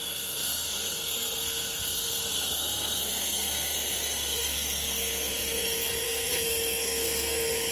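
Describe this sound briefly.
Small live steam locomotive standing and hissing steam steadily while it raises boiler pressure, with a faint steady tone that comes and goes.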